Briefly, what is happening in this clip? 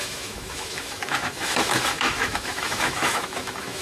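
Irregular clicks, taps and knocks of a disassembled Toshiba Satellite C660D laptop's plastic case and small parts being handled and set down on a workbench, some of them sharp.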